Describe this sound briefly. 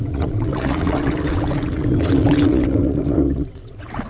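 Kayak being paddled: paddle blades dipping and splashing and water washing along the hull.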